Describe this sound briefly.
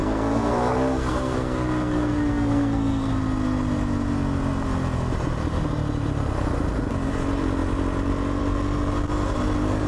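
KTM Duke 390's single-cylinder engine through an Akrapovič long-can slip-on exhaust fitted with its dB killer, ridden in traffic.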